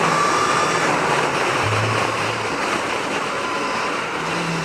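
Wind rushing over the microphone of a motorcycle at track speed, with a faint high motor whine that rises slightly in the first second.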